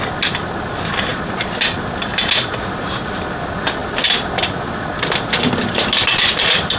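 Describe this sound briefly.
Metal parts of a Turkish-made pump-action shotgun clicking and rattling as the fore end and bolt assembly is wiggled onto the receiver.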